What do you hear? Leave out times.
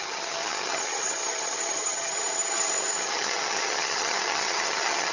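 CNC-Step High-Z S-720/T CNC router with a vacuum cleaner on its dust-extraction shoe starting up.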